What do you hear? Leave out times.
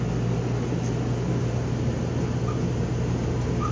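Steady low room hum, like a ventilation or air-conditioning unit running.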